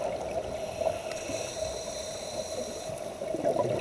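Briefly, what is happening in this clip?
Scuba diver breathing through a regulator, heard underwater.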